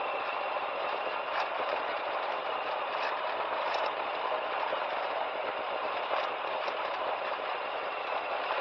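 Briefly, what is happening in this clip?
Yamaha FJR1300's inline-four engine running steadily at low revs, with tyre and road noise from a rough unpaved surface. A few light clicks and rattles come through along the way.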